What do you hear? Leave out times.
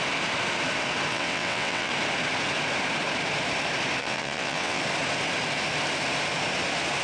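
Airbus A320's twin jet engines running at low taxi thrust: a steady high whine over a rushing hiss as the airliner taxis in to its gate.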